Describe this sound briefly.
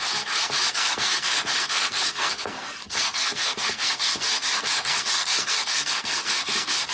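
80-grit sandpaper on a hand block rubbing along the edge of an elm rail, breaking the sharp edge left by the saw.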